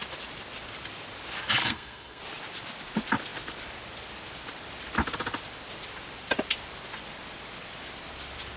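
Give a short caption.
Scattered light knocks and taps as wooden table legs, a paintbrush and a paint can are handled and set down on a wooden workbench during brush painting.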